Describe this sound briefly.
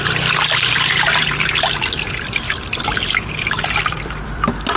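Water splashing and sloshing in a stainless-steel basin as a whole gutted fish is rubbed and washed by hand, coming in several bursts.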